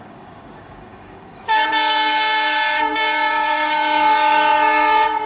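Indian Railways diesel locomotive's horn sounding one long, loud blast of about three and a half seconds, starting about one and a half seconds in, wavering briefly partway through and trailing off near the end.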